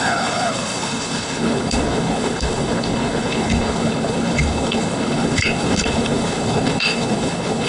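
A wooden spatula knocking against a small glass food container while pickled plums (umeboshi) are pressed and pitted inside it: a string of light taps, with two sharper clinks that ring briefly, about five and a half and seven seconds in.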